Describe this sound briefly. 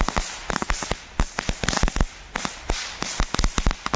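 Jorge JC08 crackling fountain burning on the ground.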